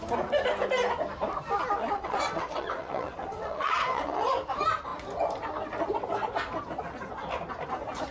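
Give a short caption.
A flock of chickens, hens and roosters, clucking and calling over one another.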